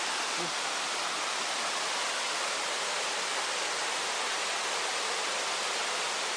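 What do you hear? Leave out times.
Mountain stream tumbling in whitewater cascades over rocks: a steady, loud rush of water with no change through the whole stretch.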